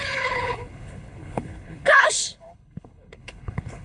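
A boy's voice holding one long cry for about a second, falling slightly in pitch, then a short loud shout about two seconds in. A few faint knocks follow.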